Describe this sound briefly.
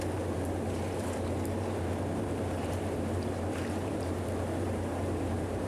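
Chegodi dough rings deep-frying in a large kadai of hot oil, the oil bubbling and sizzling over a steady low roar, with a few light scrapes of a slotted ladle against the pan.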